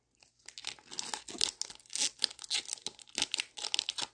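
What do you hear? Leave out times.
Pokémon Vivid Voltage booster pack's foil wrapper crinkling and tearing as it is pulled open by hand.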